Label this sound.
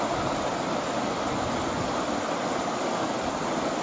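stream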